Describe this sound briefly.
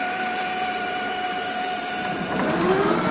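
Electric motor and gearbox of a Traxxas TRX-4 Land Rover Defender RC scale crawler whining as it drives. The whine holds steady.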